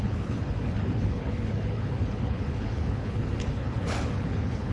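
Steady low rumbling background noise, with a short faint hiss about four seconds in.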